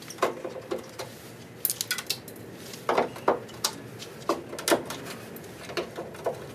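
Pliers squeezing and pulling small plastic grille-trim retaining clips out of their mounting holes on the car's front: a string of irregular small clicks and snaps.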